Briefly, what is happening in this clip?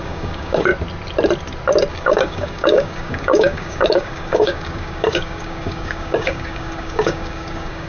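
Diesel poured from a jerry can into the clear bowl of a Racor fuel filter, topping it up.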